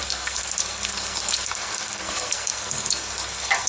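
Spring rolls deep-frying in hot oil in an electric deep fryer: the oil bubbling and sizzling steadily with many small crackles and pops.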